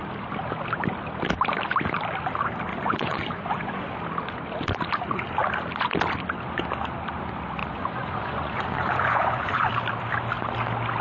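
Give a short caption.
Small waves of shallow sea water lapping and sloshing close around a camera held at the surface.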